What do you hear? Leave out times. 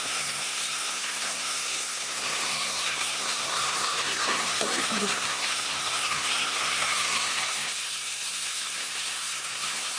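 Water running steadily into a bathtub from the tap, a constant splashing hiss.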